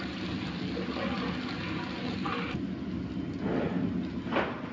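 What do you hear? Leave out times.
Whole spices and dried red chillies sizzling steadily in hot oil in a large aluminium pot. A metal ladle scrapes and stirs against the pot a few times.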